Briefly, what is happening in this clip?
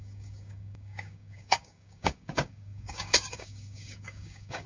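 Handling of a metal matcha tin being opened: a series of sharp clicks and taps as the plastic cap comes off and the ring-pull metal seal is pulled.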